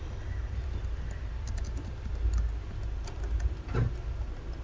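Computer keyboard being typed on: a scattered run of light key clicks, with one louder knock about four seconds in, over a low steady hum.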